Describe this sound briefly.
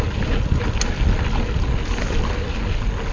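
Mountain bike rolling fast along a dirt forest trail: steady tyre and riding noise under heavy wind noise on the microphone, with scattered clicks and rattles from the bike.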